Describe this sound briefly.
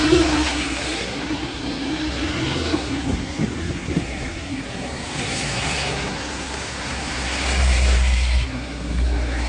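Road traffic passing on a wet road: cars and a lorry swish by one after another, their tyres hissing on the wet asphalt, each one swelling and fading. Under it runs a low rumble of wind on the microphone.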